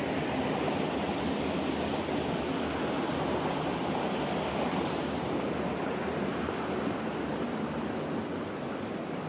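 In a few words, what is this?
rapids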